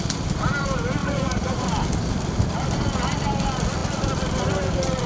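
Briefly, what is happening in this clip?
Men's voices shouting and calling in bursts over a continuous low rumble of wind and road noise as racing bullock carts run along the road.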